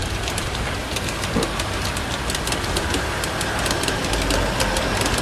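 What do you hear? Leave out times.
Freight train rolling past, its wheels clicking quickly and unevenly over rail joints.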